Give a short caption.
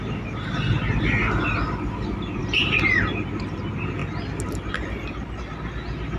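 Birds chirping.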